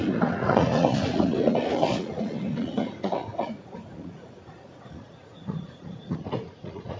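Passenger train coaches rushing past on the next track, heard from the doorway of a moving train: a loud rumbling rush that fades away about three seconds in. After that, the wheels of the train being ridden give quieter clicks over the rail joints.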